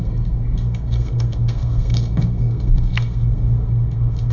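Baseball trading cards being handled and flipped through: faint slides and light clicks of card stock over a steady low hum.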